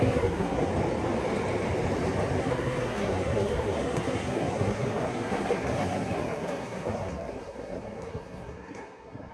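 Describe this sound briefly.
Tobu 9000 series electric train pulling out.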